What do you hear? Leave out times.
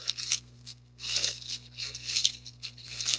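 Clear plastic bag around a batting helmet crinkling and rustling in irregular bursts as hands work it open.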